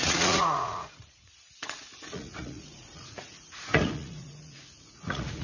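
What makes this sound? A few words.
impact wrench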